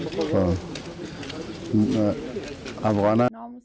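Men talking outdoors over steady background hiss, as heard in a field news recording. About three and a half seconds in, the background noise cuts off abruptly and a woman's voice takes over in a quiet room.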